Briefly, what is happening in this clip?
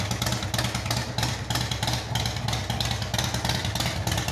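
Big Dog custom motorcycle's V-twin engine idling steadily, an even low pulse through its chrome exhaust pipes.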